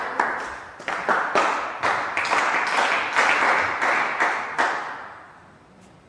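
Sparse applause from a small audience, with single claps standing out. It dies away about four and a half seconds in.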